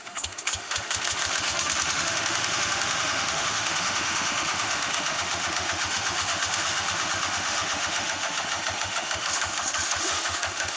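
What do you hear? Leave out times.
Single-cylinder diesel engine of a two-wheel hand tractor being hand-cranked to start: a few sharp metal clanks, the cranking speeds up.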